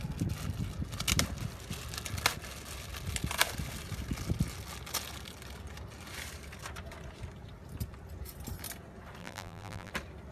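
A few sharp clinks of a metal spoon and utensils against dishes while tipat tahu is being prepared, over a steady low rumble of street traffic.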